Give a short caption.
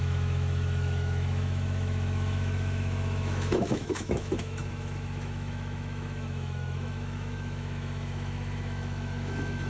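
Compact tractor with front loader running steadily at low revs, growing louder as it drives closer.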